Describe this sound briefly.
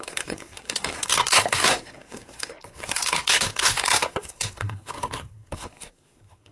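Thin clear plastic packaging tray crackling and crinkling in the hands as an action figure is pulled out of it: quick runs of sharp crackling clicks.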